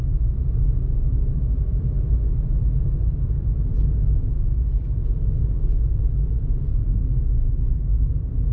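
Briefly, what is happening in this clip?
Steady low rumble of a car driving, heard from inside the cabin: engine and road noise, with faint light ticks here and there.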